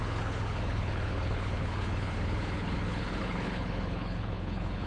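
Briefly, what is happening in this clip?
Argo Aurora 8x8 950 amphibious ATV running on half tracks, its engine droning steadily as it drives.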